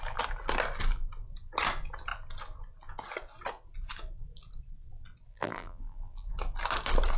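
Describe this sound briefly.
A cardboard trading-card hobby box being opened by hand and its cellophane-wrapped mini boxes handled. There are many sharp clicks, scrapes and tearing sounds, with several longer stretches of crinkling plastic wrap.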